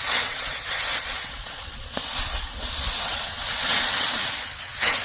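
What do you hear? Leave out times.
Dry cut rice stalks rustling and crackling as armfuls of harvested rice are gathered up and carried, in an uneven run of crackles.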